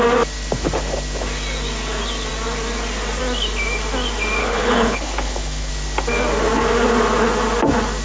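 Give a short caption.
Honeybees buzzing around an open wooden beehive, the buzz swelling and fading, with short high chirps in a few small runs.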